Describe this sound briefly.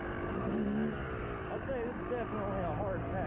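Dirt bike engine being ridden hard: its pitch climbs and drops back over and over as the throttle is opened and shut.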